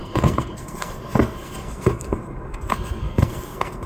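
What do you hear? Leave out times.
Handling of canvas high-top sneakers and their cardboard shoe box.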